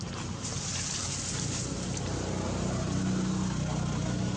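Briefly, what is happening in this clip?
A motor vehicle's engine running with a steady hum that grows gradually louder, as if it is approaching.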